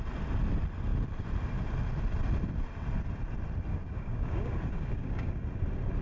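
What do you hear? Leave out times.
Motorcycle riding with heavy wind noise on the microphone over the rumble of a 2017 Harley-Davidson Iron 883's air-cooled 883 cc V-twin.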